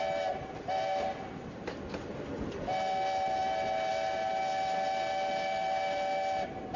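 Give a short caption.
Steam locomotive's chime whistle blowing in several blasts while the train runs.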